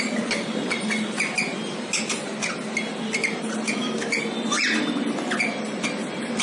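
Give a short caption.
Cockatiels at a plastic tub of water: many small clicks and taps from beaks and claws on the plastic and water.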